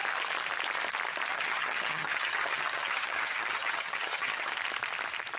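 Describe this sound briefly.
Audience applauding: a few first claps.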